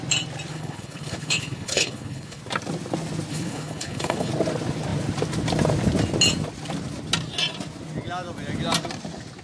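Busy street-market noise: indistinct background voices and traffic, with repeated sharp clinks of glass mugs and metal pots.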